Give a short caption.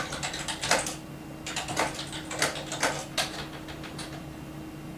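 Typing on a computer keyboard.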